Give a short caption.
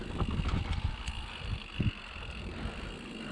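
Mountain bike being ridden down a rough bike-park trail: a continuous rumble of tyres over the ground with many uneven knocks and rattles.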